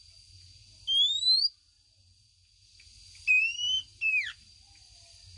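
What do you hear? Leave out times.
Female oriental magpie-robin's lure call.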